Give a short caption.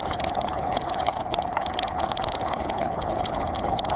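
Mountain bike ride noise picked up by a handlebar-mounted camera rolling over a dirt trail.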